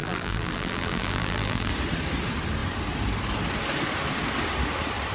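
Steady city street traffic noise, passing cars and buses making an even rumble and hiss, with wind rumbling on the phone's microphone.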